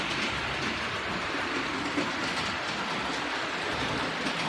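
OO gauge model train running along the layout's track, a steady even whirr of small wheels and motor on the rails.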